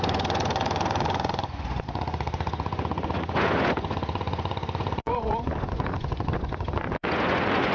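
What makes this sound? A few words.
motorcycle engine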